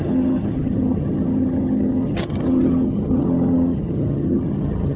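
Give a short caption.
Off-road vehicle engine running under way, its note rising and falling with the throttle.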